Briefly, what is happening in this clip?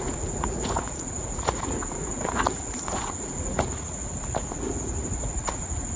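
Footsteps on a dirt woodland trail, crunching at a walking pace, over a steady high-pitched insect chorus.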